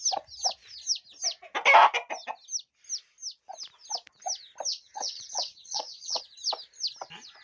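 Aseel chicks peeping without pause, high falling peeps several a second, over a hen's low, regular clucks. A louder, harsher burst of sound comes about one and a half seconds in.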